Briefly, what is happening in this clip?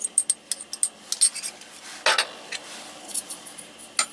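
Scattered clinks and scrapes of a spoon against a small ceramic dish and a glass Mason jar as dressing ingredients are spooned in, with a few louder knocks spread through.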